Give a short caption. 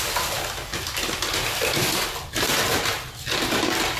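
Newspaper packing crinkling and rustling as it is shaken and crumpled by hand to knock feeder crickets out into a plastic tub, with a few short pauses.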